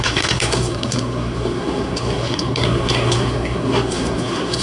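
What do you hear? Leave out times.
Chewing of a mini Twix bar close to the microphone.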